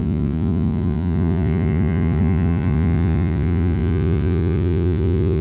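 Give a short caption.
Kawasaki ZX-14R's inline-four engine running steadily through a short RLS Exhaust slip-on muffler.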